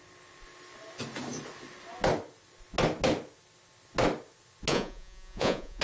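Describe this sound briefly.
About a dozen sharp knocks or thumps at uneven spacing, some in quick pairs, most likely blows on the wooden door the mask is taped to.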